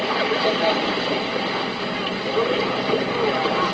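Indistinct voices over a steady background hiss and a low hum.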